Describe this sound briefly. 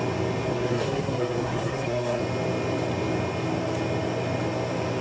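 Steady background hum made of several steady tones over a noise floor.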